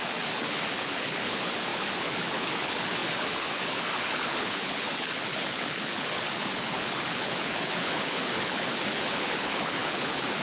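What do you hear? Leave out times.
Rolls-Royce RB211 turbofan on a Boeing 757 running on the ground, heard up close with its cowls open: a loud, steady rush of noise.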